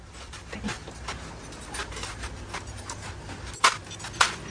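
Scattered light clicks and clinks of hand work on a motorcycle's metal parts, with three sharper clicks near the end.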